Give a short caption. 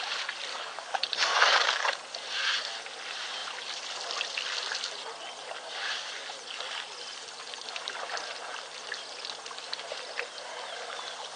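Water trickling and splashing in uneven surges as African elephants drink at a waterhole.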